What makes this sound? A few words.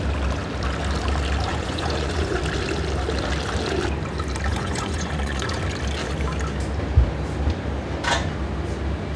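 pouring liquid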